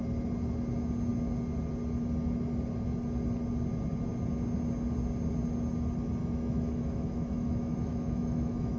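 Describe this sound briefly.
Cabin noise of a CRJ200 regional jet on approach: a steady rush of airflow with a constant low hum and faint, steady high whines from its rear-mounted GE CF34 turbofan engines.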